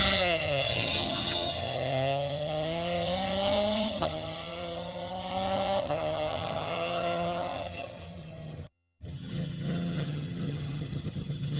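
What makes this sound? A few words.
rally car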